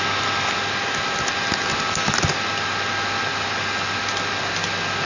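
Computer keyboard typing: a short run of key clicks about two seconds in, over a steady background hum.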